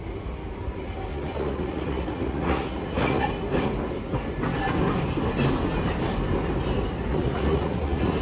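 Hiroshima Electric Railway streetcar no. 701 pulling in past at close range, its steel wheels clacking over the rail joints and points in a quickening run from a few seconds in, with short high wheel squeals.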